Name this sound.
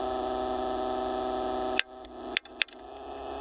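motor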